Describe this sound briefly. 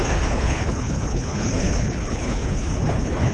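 Wind buffeting an action camera's microphone while kiteskiing fast over snow: a loud, steady, gusting rumble with a constant high hiss above it.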